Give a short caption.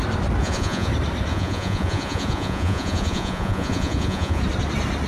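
Birds chirping.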